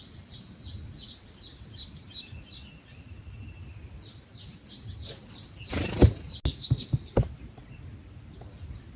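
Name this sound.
bird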